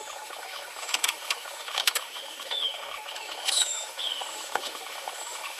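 A few sharp wooden knocks and clacks as the timber framing of a wooden boat's cabin is handled. Under them runs a steady, fast ticking background, with two short chirps near the middle.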